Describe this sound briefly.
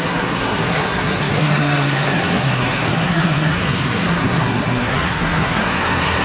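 Four Rolls-Royce Trent 500 turbofans of an Airbus A340-600 running loud and steady as the airliner rolls along the runway, a jet rumble with a low wavering drone.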